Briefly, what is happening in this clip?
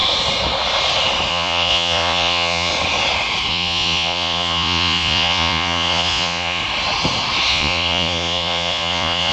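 Jet airliner engines.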